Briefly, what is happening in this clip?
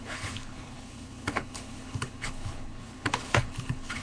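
Computer keyboard keys tapped at an irregular pace while code is typed, faint, over a low steady hum.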